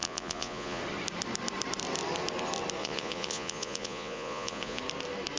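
Quick runs of hand-hammer blows on a red-hot steel blank resting on an anvil, about seven or eight sharp strikes a second, with short pauses between runs, over a steady background noise.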